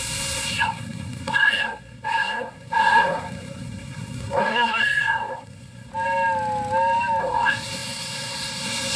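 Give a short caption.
Steam whistle on a steam-powered Jeep blowing a run of short toots, each sliding in pitch as it opens and closes, with the hiss of escaping steam between blasts.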